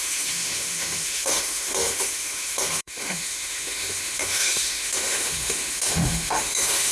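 Tomatoes, green chillies and onion-ginger-garlic paste sizzling in hot oil in a metal kadhai, fried on high flame until the tomato skins loosen. A spatula scrapes and knocks against the pan about once a second. The sound cuts out for an instant about two and a half seconds in.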